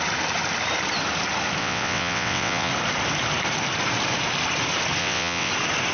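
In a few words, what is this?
running water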